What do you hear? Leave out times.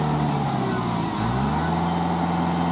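Kubota L4508 tractor's diesel engine running at raised, steady revs while it powers the hydraulic tipper lifting the loaded trolley bed.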